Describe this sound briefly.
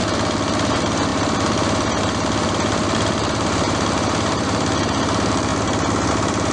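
Small stationary single-cylinder diesel engine running steadily, belt-driving an oil palm frond chopper as fronds are fed in and shredded.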